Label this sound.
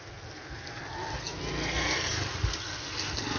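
goat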